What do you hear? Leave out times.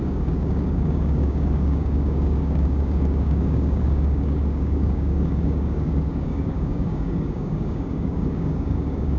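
Airplane cabin noise in flight: a steady low drone of engines and airflow.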